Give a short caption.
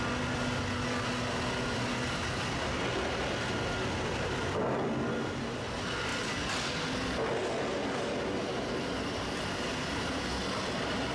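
Liebherr R9200 mining excavator travelling on its crawler tracks: its diesel engine runs steadily under a continuous clatter of the steel track shoes on the concrete floor.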